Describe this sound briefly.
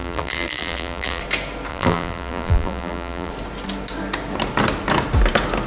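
Irregular light metal clicks and knocks as a gold bangle is fitted onto a segmented expanding mandrel and its lever is worked, shaping the flat bangle into a curve. A few dull thumps come in among them.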